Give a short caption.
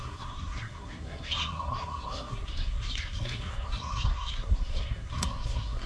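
Spotted dove cooing in low phrases.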